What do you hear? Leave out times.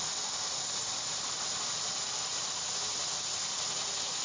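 A steady, high-pitched chorus of insects singing.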